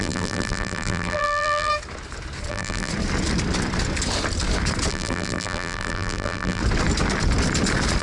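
Mountain bike rolling over a snowy dirt trail, with steady tyre and rattling noise. About a second in comes one short, loud, steady squeal from the brakes, and the rolling noise drops for a moment after it as the bike slows.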